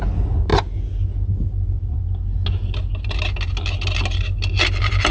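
A thin metal pick scraping and rustling inside the open drain fitting of a marine engine's exhaust manifold, with a sharp click about a second in and another near the end, over a steady low hum. The probe is a check for trapped water while winterizing, and the fitting turns out empty.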